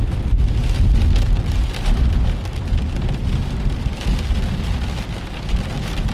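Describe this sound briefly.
Steady rain falling through a thunderstorm.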